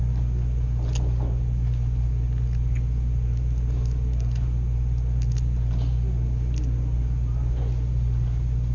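Steady low rumble, with a few faint scattered cracks and clicks of a boiled crawfish shell being peeled by hand.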